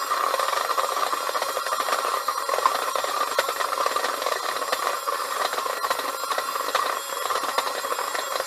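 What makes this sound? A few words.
toy motor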